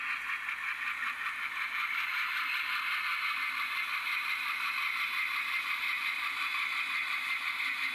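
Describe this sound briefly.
LokSound sound decoder in an HO-scale Atlas C424 model locomotive playing the running sound of an ALCO 251 diesel engine through the model's small speaker, a steady rattly engine chug.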